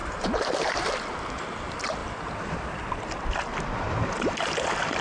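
Shallow water splashing and sloshing, with a few short sharp splashes, as a hooked bluefin trevally is brought in.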